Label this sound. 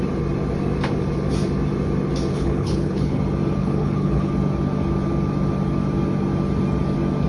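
machine hum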